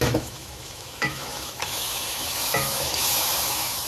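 Beef and spice paste sizzling in a pan with a little added water while being stirred, the spatula knocking sharply against the pan four times. The frying hiss swells in the middle.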